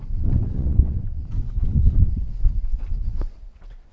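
Footsteps crunching and thudding on loose crushed stone as a person walks down a gravel slope, uneven steps that ease off near the end.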